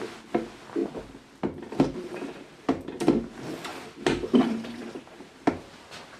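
Hand-operated hydraulic pressure test pump being worked by its lever, knocking and clunking at each stroke, about once a second, as water is pumped into the copper pipe to push out the trapped air.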